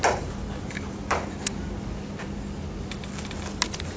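Chalk tapping and scraping on a blackboard in a few short strokes during the first second and a half, followed by scattered faint clicks over a steady faint hum.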